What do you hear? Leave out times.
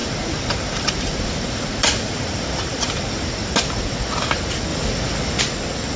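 A hoe's blade chopping into lumpy red soil.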